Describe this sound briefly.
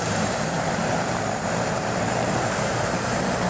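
Eurocopter EC 145's twin turboshaft engines and main rotor running on the ground: a steady high turbine whine over the rotor's noise.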